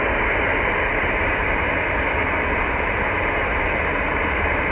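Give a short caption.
Icom IC-7600 transceiver's receiver hiss on the 15 m band, held within its 3 kHz passband.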